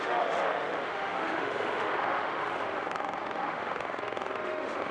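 AgustaWestland Apache attack helicopter in flight, its rotor noise loud and steady as it banks through a display manoeuvre.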